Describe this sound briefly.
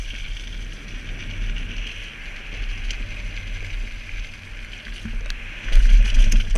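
Wind buffeting a helmet-mounted action camera while a Kona mountain bike's tyres rumble fast down a wet dirt trail. The bike rattles over the rough ground, with a few sharp knocks from bumps and landings.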